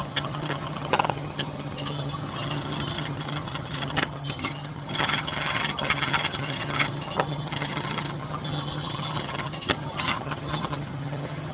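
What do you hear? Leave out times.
A small hand file rasping on a tiny 18k gold earring held against a wooden bench pin, in short irregular strokes with small metallic clicks as the piece is turned. A steady low hum runs underneath.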